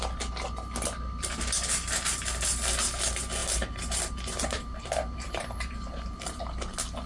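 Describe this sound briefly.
Jindo dog eating dry kibble from a stainless-steel bowl: steady crunching and chewing, with kibble clicking against the metal bowl.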